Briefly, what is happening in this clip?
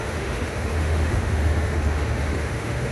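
Shallow river water rushing steadily over a rocky riffle.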